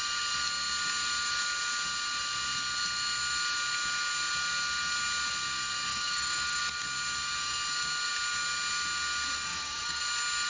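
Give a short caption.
Table saw running with a dado blade stack, cutting a tenon: a steady mechanical whine with several high steady tones.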